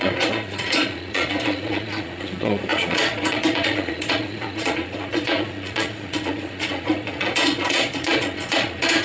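Irregular metallic clicks, taps and rattles of small hardware being handled while a screw is threaded by hand at a bandsaw's table, a few sharper clicks standing out.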